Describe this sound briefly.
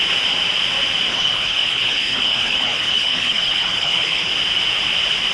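Steady, even rushing hiss with a constant high-pitched band running through it: the ambient din of an indoor rainforest exhibit.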